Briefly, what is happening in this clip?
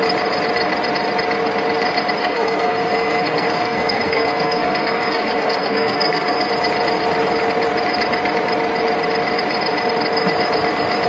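Metal lathe running at a steady speed while turning a metal workpiece, its headstock gearing giving a steady whine.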